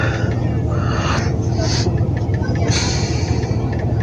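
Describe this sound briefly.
Diesel locomotive idling steadily, a low even engine hum, with a few faint bursts of distant voices from passengers boarding the train.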